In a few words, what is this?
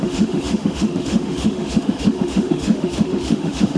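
forging hammer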